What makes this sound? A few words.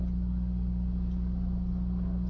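truck engine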